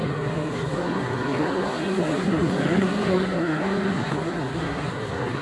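A motor vehicle running past on the road, getting louder toward the middle and then fading, over a low murmur of people.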